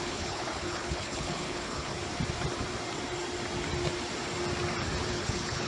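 Steady rumble and hiss of a moving vehicle heard from inside, with a faint unchanging hum.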